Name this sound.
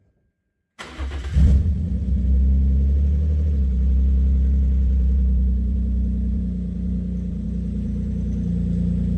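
car engine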